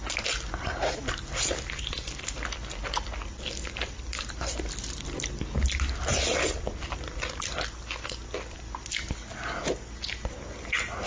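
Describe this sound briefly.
Close-miked eating sounds: wet chewing and lip smacking as someone eats mutton curry and rice with her hands, with irregular sharp mouth clicks and a few louder smacks.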